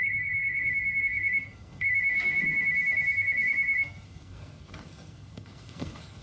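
School bell ringing the end of class: a high, rapidly trilling ring in two bursts of about two seconds each, with a short break between. After it, faint footsteps and shuffling as students leave.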